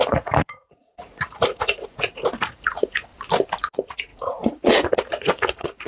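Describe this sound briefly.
Close-miked chewing and biting of spicy tteokbokki and rice burger, coming in stretches with short pauses and laced with quick wet clicks and crunches.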